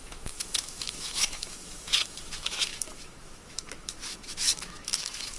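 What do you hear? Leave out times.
Dry papery skins of red onions crackling and tearing as they are peeled and trimmed with a knife, in an irregular run of crisp clicks.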